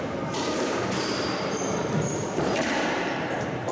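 Squash rally: the ball is knocked by rackets and smacks off the court walls a few times in a reverberant court, with short high squeaks of shoes on the wooden floor.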